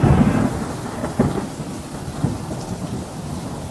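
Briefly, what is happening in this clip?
Rolling thunder with rain: a long rumble that dies away steadily.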